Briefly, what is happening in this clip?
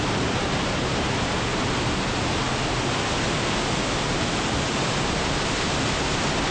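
Kaminari Falls, a waterfall swollen by the previous day's rain, pouring in a steady, loud roar.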